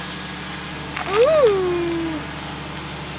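Steady drone of a generator supplying electricity, a low hum with a fast even pulse. About a second in, a single drawn-out voiced call rises and then slides down in pitch over about a second.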